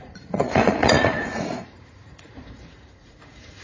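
A cluster of clinks and knocks against a large glass pickling jar as sliced cucumbers and other vegetables are pressed into it by hand. One knock leaves a short ringing tone. After about two seconds only faint handling noise remains.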